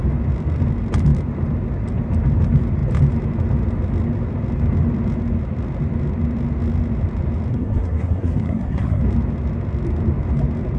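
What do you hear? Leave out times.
Steady low rumble of road and engine noise inside a moving car's cabin.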